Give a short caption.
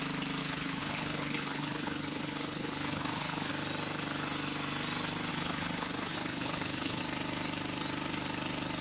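Honda EG5500CL generator's petrol engine running steadily.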